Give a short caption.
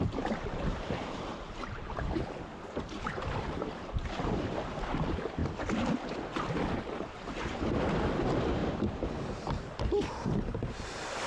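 Kayak paddle strokes splashing and water sloshing around a plastic sit-on-top kayak as it comes in through small waves, with wind on the microphone.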